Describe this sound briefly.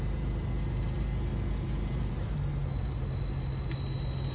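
1996 Chevrolet Caprice Classic running down the road, heard from inside the cabin: steady engine and road rumble with a thin high whine.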